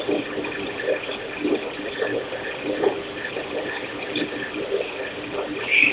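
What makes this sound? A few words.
room tone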